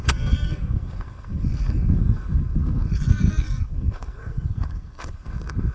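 A newborn lamb bleating: a few high, quavering bleats, the longest about three seconds in.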